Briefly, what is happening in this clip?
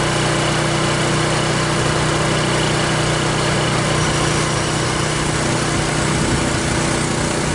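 The 15-horsepower petrol engine of a homemade band sawmill runs under load as the band blade cuts through a large log.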